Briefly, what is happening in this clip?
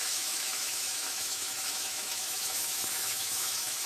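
Pieces of rui (rohu) fish frying in hot mustard oil in a steel kadai.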